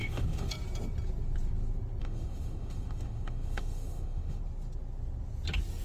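Car engine idling, a steady low rumble heard from inside the cabin, as the car creeps forward. A short high beep comes at the very start, a few light clicks follow, and a sharper click comes near the end.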